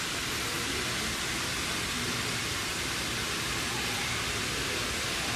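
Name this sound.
hiss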